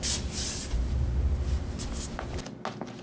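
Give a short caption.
Paper rustling and flicking, as of book pages being handled and turned, with many scattered sharp clicks and a couple of louder knocks.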